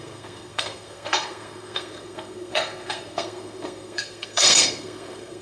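Scattered light clicks and taps of a Phillips screwdriver and screws against the gas heater's metal parts as screws are fitted into holes that are not lining up well, with one louder, brief clatter about four and a half seconds in.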